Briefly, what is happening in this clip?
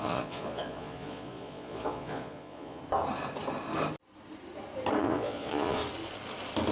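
Hands mixing and kneading a soft paneer-and-potato dough in a glass bowl, with soft rubbing and an occasional knock against the glass. After a sudden cut, a wooden spatula stirs a cooked tomato-onion masala in a metal pan, knocking and scraping against the pan a couple of times.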